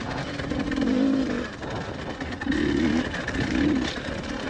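Two-stroke enduro dirt bike engine revving up and down under throttle as the bike climbs, swelling about a second in and again twice near the end.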